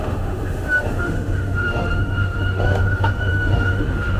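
Subway escalator running while riding down it: a steady high-pitched whine with a slightly wavering pitch over a low hum.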